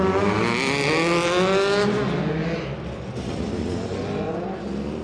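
Racing engine revving hard, its note climbing for about two seconds, then dropping back to a quieter, rougher running sound.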